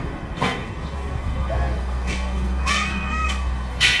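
Excavator engine running with a steady low rumble, under street voices and a short high call that rises and falls near the end.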